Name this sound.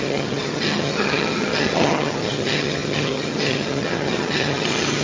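room noise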